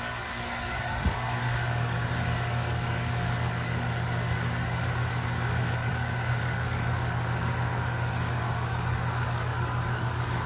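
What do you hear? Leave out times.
2018 Goodman 3-ton central air conditioner's outdoor condensing unit starting up.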